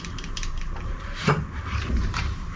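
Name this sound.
hand tools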